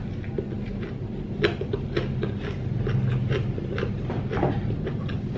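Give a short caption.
Close-miked eating of a Vietnamese fresh spring roll with shrimp and pork.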